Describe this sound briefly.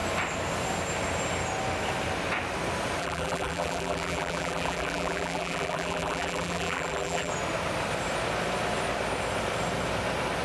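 Heavy-haulage truck diesel engines running loudly and steadily.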